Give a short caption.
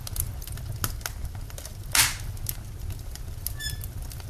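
Wood fire crackling, with scattered sharp pops.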